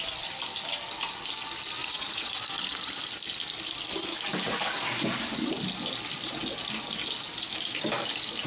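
Fish frying in oil in a lidded pan on the stove: a steady sizzling hiss full of small crackles and pops.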